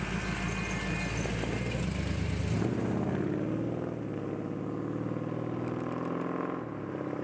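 1956 Chevrolet 3100 pickup's engine running as the truck drives past on the road. The engine note changes as the truck passes, about two and a half seconds in, and carries on as it drives away.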